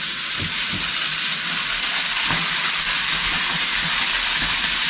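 Flour-coated Indian mackerel (bangda) sizzling in freshly added oil on a hot tava, a steady frying hiss that grows a little louder about two seconds in, with a few faint clicks.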